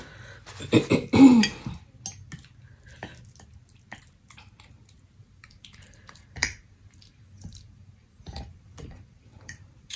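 Close-up eating sounds: wet chewing and mouth noises, with scattered short clicks of a fork in a ceramic bowl, one ringing clink about six and a half seconds in. The loudest moment is a short vocal throat sound from the eater about half a second in.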